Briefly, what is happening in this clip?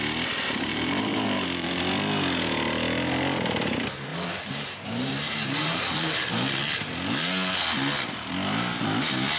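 Dirt bike engines revving hard in repeated bursts, the pitch rising and falling over and over as the bikes are worked up a steep, rough slope.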